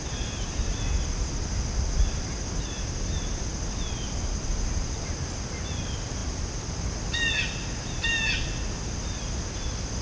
Soundscapes > Nature
AMBRurl-Summer Dirt Road bordering lake, quiet, insects, birdson QCF Washington NH Zoom H1n
Early morning in early summer on a dirt road bordering a quiet New Hampshire Lake.